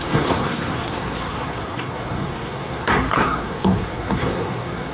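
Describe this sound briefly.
Lentil curry simmering in an aluminium wok, a steady bubbling hiss.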